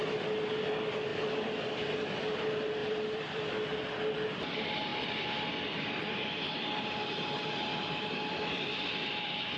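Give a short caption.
Jet aircraft engines running loud and steady.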